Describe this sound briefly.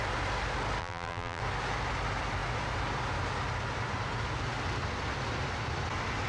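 Heavy eight-wheeled military tractor truck's diesel engine running.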